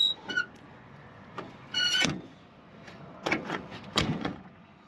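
Old 1965 Chevrolet Sport Van's metal door and cab being handled as someone climbs out: two short high squeaks, then a sharp pitched squeal about two seconds in, followed by several knocks and thuds.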